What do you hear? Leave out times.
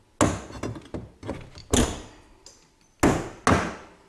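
Oscillating multi-tool running as it plunge-cuts into a plywood wall panel.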